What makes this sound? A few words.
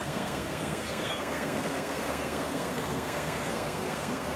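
outboard motor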